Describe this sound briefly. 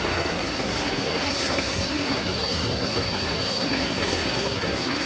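Tank wagons of a freight train rolling past at steady speed, their wheels running on the rails with a continuous rumble and clatter.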